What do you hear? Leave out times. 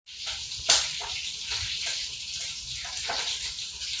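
Hot oil sizzling in a pan, a steady hiss dotted with frequent crackles and pops.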